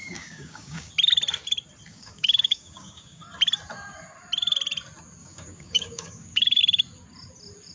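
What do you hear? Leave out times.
Female canary calling.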